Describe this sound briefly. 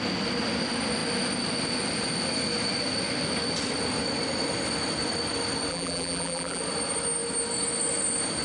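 Freight train hauled by an E 652 electric locomotive rolling slowly through a station.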